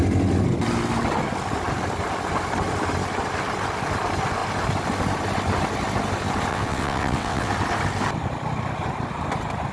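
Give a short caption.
A 70cc single-cylinder motorcycle engine running while riding, heard with wind on the microphone.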